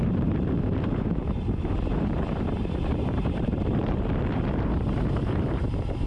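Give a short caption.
Wind buffeting the microphone on a road bike descending fast: a loud, steady rush of noise with no break.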